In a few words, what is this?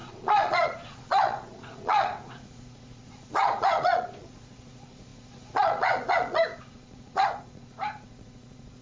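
dog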